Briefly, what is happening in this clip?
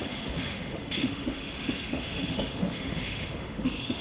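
A passenger train moving through the station tracks, its wheels clicking and clattering over rail joints and points.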